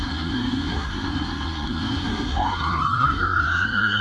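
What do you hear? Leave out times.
Wind rush and engine noise of a police motorcycle riding at speed.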